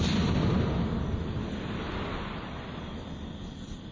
Sound effects > Natural elements and explosions
EXPLMisc-CU Explosion Nicholas Judy TDC
fireworks, explosion, slowed-down, Phone-recording, boom